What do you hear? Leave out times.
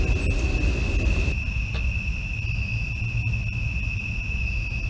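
Crickets trilling in one steady, unbroken high-pitched note over a low background rumble.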